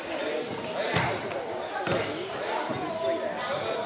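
Indistinct chatter echoing in a large gym hall, with two dull thuds about a second and two seconds in. The thuds are typical of a karateka's bare feet landing on the wooden floor during a kata.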